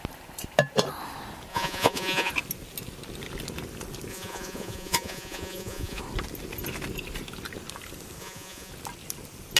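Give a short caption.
Water poured from a metal lota into an aluminium pot of country-chicken curry, added so the chicken pieces cook.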